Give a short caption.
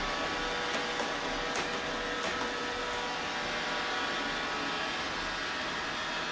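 iRobot Roomba robot vacuum running with a steady whir from its motor and brushes. A few sharp knocks and clicks break in now and then.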